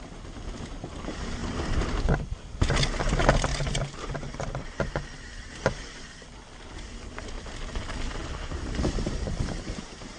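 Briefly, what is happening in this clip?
Wind rushing over the camera microphone and the tyre rumble of a mountain bike riding fast downhill over wooden boardwalk and dirt trail.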